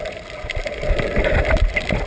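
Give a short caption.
Muffled underwater water noise picked up by a GoPro in its waterproof housing.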